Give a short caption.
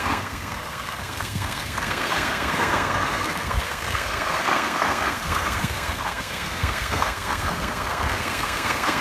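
Skis sliding and scraping over packed snow, a continuous rushing hiss that swells and eases with the turns, mixed with wind buffeting the microphone.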